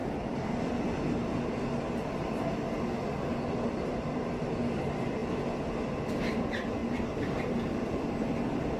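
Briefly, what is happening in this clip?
Electric train running steadily along the rails: a continuous rail rumble with a low steady hum.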